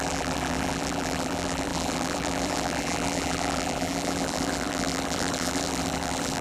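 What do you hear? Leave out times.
A river cargo boat's diesel engine running steadily at a constant low pitch as it passes close by, with water rushing from its bow wave.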